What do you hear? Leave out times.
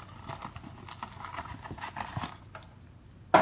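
A cardboard card box being torn open and foil trading-card pack wrappers crinkling and tearing, in irregular bursts of rustling.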